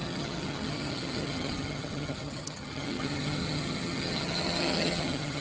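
Sport motorcycle's engine running under way, with wind rushing over the microphone. The engine pitch climbs from about three and a half seconds in and drops back just after five seconds as the rider accelerates.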